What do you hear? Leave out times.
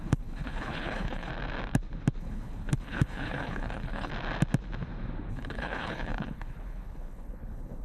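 Wolff 'Massive Reload' 144-shot, 25 mm-calibre firework battery firing.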